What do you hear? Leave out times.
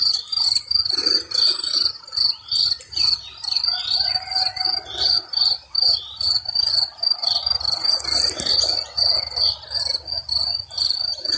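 Cricket chirping steadily, a fast, even run of high-pitched pulses without a break.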